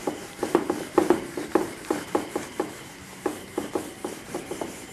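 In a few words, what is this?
whiteboard eraser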